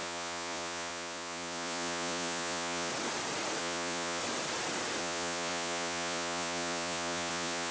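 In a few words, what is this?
waterfall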